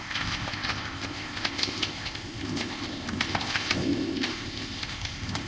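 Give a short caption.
A log being dragged uphill through brush and forest floor on a truck's skidding line: continuous crackling and snapping of twigs and branches.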